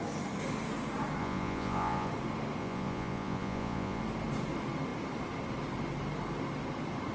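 Bukit Panjang LRT rubber-tyred light rail vehicle (Adtranz C801 type) at the station, giving a steady hum with a thin high whine. A brief high hiss comes about half a second in, and there are a couple of faint clicks later.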